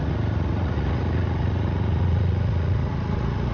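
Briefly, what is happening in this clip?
Motorcycle engine running as the bike rides up a rough dirt road.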